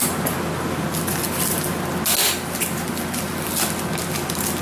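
Foil wrapper of a Bowman baseball card pack being handled and torn open: faint crinkling, one loud short rip a little over two seconds in, and a smaller crackle near four seconds.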